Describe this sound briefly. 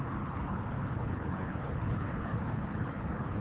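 Steady rumble of distant road traffic.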